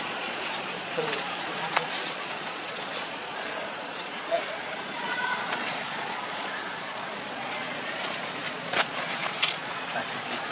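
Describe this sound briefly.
Steady, high-pitched drone of insects, with occasional faint clicks and rustles of leaf litter.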